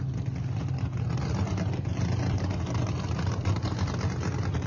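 Drag race car's engine idling steadily, with a choppy, uneven beat.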